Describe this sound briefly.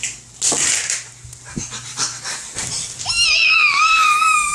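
Handling knocks and rubbing as a handheld camera is tumbled about.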